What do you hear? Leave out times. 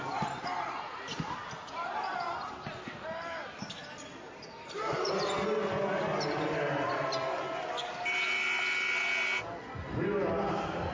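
Live basketball game sound in a large gym: the ball bouncing, short sharp sounds of play, and indistinct voices from players and spectators.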